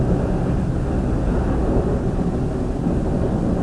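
Freight train of autorack cars rolling through a grade crossing, a steady low rumble muffled through the closed cabin of a stopped car.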